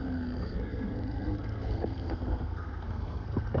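Wind buffeting a phone microphone as a steady low rumble, with one sharp click about halfway through and a short laugh at the very end.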